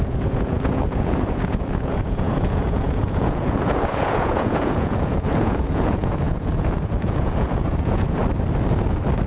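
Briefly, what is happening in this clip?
Heavy wind noise on a helmet-mounted camera microphone while riding a Kawasaki motorcycle at road speed, with the engine running faintly underneath.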